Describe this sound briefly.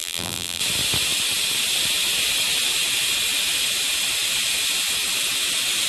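Shiv Ganga aluminium pressure cooker whistling.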